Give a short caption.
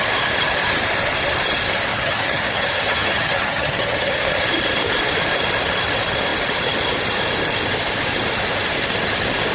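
Large horizontal bandsaw mill cutting lengthwise through a giant hardwood log: a steady hissing rush of the blade in the wood.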